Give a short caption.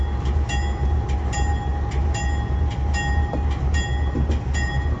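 Diesel locomotive rolling slowly past close by, its engine giving a steady low rumble while the wheels click and knock over the rail joints.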